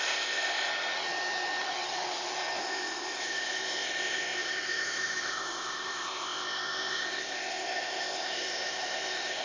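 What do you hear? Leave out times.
Small 300 W hot air gun running, its fan blowing a steady hiss with a thin high whine.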